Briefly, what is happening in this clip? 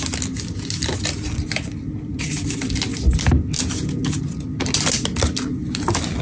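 Foil booster-pack wrapper crinkling and tearing, with many small sharp clicks and snaps of trading cards being handled.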